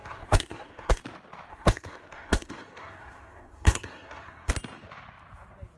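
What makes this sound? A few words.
shotgun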